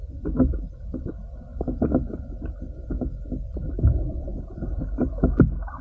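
Muffled underwater sound picked up through a camera's waterproof housing: a low rumble of moving water with irregular clicks and knocks, several a second.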